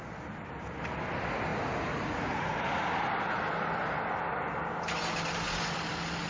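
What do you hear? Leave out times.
Hyundai Veracruz's engine running, heard at the exhaust tailpipe.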